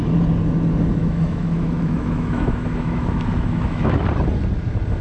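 A boat's outboard motor running steadily at an even pitch, with wind rumbling on the microphone.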